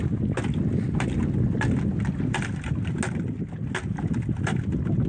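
A series of sharp knocks on the boat, the strongest about every two-thirds of a second with fainter taps between, as a freshly landed fish is handled aboard a small fishing boat. Under them runs a steady rumble of wind on the microphone and sea.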